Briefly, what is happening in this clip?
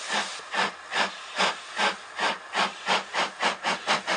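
Exhaust beats of LMS Fowler 4F 0-6-0 steam locomotive No. 43924 working a train: sharp, regular chuffs over a steady hiss.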